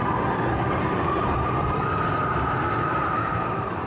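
Steel roller coaster train running along its track: a steady rumble with a high, even wheel whine held almost to the end, then fading.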